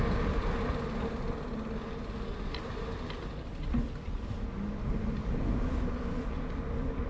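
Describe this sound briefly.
Street noise heard from a moving bicycle: a steady low rumble with passing traffic.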